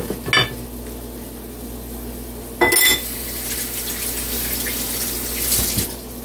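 Kitchen knife clicking against a ceramic plate as avocado slices are cut and laid out: a couple of light clicks at the start, then a louder clatter about two and a half seconds in, and a soft thud near the end.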